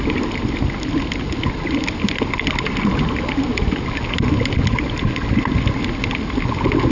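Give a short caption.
Muffled underwater noise heard through a GoPro Hero 2's waterproof housing: a low, steady rush of moving water with scattered sharp clicks throughout.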